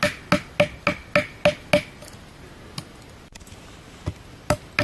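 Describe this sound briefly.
A machete-like knife chopping at a green bamboo stick laid on a bamboo log.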